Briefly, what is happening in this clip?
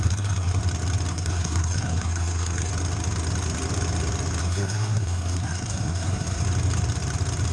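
Demolition derby car's engine running steadily at idle as the car creeps along, heard from inside the stripped-out cab.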